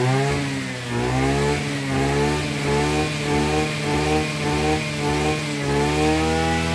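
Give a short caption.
Tanaka TBC-270 brush cutter's 27cc two-stroke engine idling.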